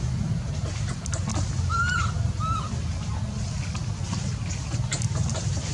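Baby macaque giving two short, arching squeaks about two seconds in, over scattered rustling and ticking of dry leaves and a low steady hum.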